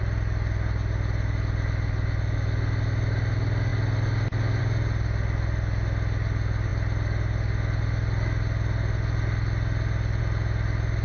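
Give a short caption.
Triumph Bonneville T120's parallel-twin engine running steadily while cruising, with road and wind noise.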